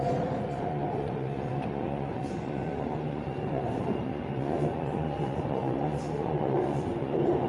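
BTS Skytrain carriage running along the elevated line, heard from inside: a steady rumble of the train in motion, with a short louder noise near the end.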